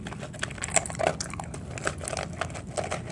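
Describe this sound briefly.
Dog eating dry kibble from a stainless steel bowl.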